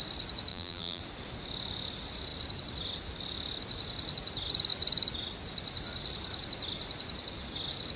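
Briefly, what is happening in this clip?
Crickets chirping.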